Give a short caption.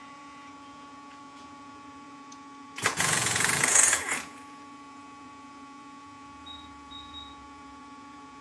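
Vertical milling machine humming steadily.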